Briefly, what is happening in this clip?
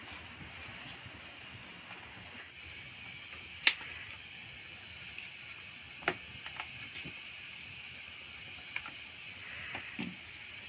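Open wood fire burning under bamboo tubes of rice and chicken.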